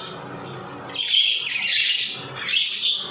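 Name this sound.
budgerigar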